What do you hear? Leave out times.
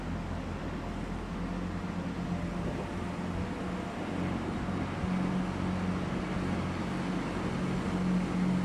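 Diesel multiple-unit trains running through a station, one moving off and another arriving. The engines and wheels on rail make a continuous rumble.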